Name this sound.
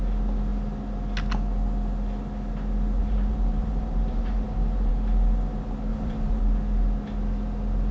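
computer keyboard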